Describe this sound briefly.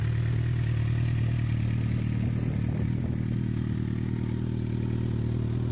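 2009 Suzuki GSX-R1000 K9 inline-four motorcycle engine running at a steady idle through a MIVV X-Cone aftermarket exhaust.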